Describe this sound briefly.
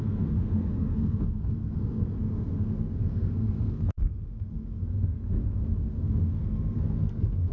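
Steady low rumble of a car driving, heard from inside the vehicle: engine and road noise.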